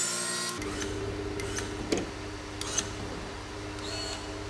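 Electric motor of a motorized TV lift in a pickup bed running as it raises a flat-screen TV. Its whine shifts about a second in to a steadier, lower hum, with a few light clicks after.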